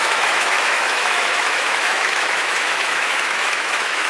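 Audience applauding steadily, tapering off slightly toward the end.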